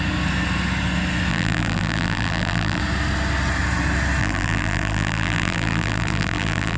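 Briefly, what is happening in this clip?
Kobelco SK200 excavator's diesel engine running steadily under work.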